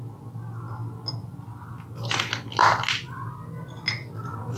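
Hardened peanut-jaggery chikki cracking and scraping as pieces are prised loose with a knife from a steel tray: a few short crunchy cracks a little after two seconds, the sharpest near three seconds, and one more near the end.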